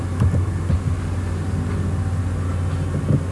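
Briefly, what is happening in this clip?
Steady low background hum with a few scattered light clicks of computer keyboard keys being typed.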